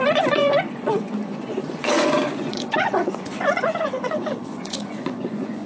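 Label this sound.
pipe clamp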